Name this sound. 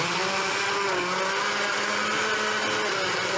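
blender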